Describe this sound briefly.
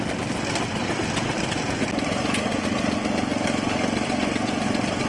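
Small gasoline engine running steadily as it drives a McCormick-Deering stationary hay baler, with a few sharp clunks from the baler.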